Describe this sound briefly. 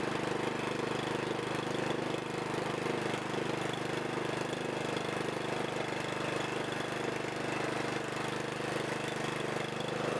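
Walk-behind brush hog's engine running steadily while the machine is pushed across grass.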